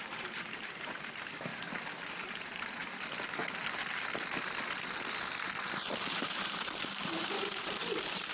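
Small electric motor and gearing of a Meccano model vehicle running as it rolls across a gritty concrete floor, with many small clicks; the noise grows steadily louder.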